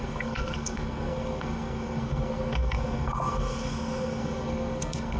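Scattered clicks of a computer mouse and keyboard, a few short taps in small clusters, over a faint steady hum.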